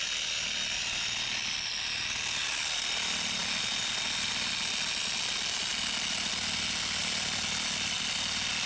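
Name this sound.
power tool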